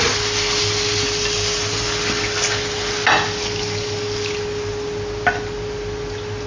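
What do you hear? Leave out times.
Tomato-sauced pasta sizzling in a nonstick pan while wooden spoons stir it.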